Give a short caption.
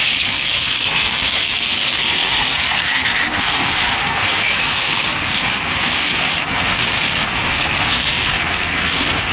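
Steady road and wind noise from a moving vehicle, with wind rushing over the microphone.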